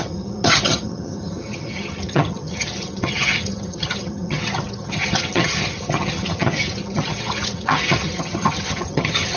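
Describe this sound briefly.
Raw chicken pieces being hand-mixed with curry powder in a bowl: wet squelching and slapping of the meat, with frequent sharp knocks of meat and fingers against the bowl. A steady low hum runs underneath.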